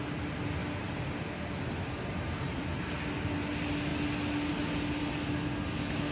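1988 Aschersleben SZ 2000x1500x9000 guideway grinding machine running, its grinding wheel working along a machine bed's steel guideways: a steady machine hum with a held tone, and a higher hiss that comes in about three and a half seconds in.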